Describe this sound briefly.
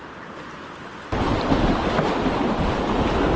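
A low steady hiss.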